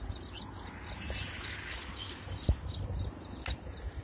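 Steady high-pitched insect chorus, with a single sharp click about three and a half seconds in.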